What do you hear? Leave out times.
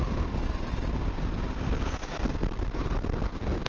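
Motorcycle being ridden at road speed, heard from the rider's camera: a loud, steady rumble of wind on the microphone with the engine running underneath.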